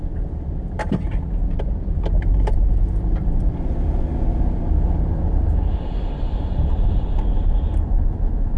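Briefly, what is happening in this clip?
Cabin noise of a 2018 Subaru Forester driving: a steady low rumble of tyres and engine.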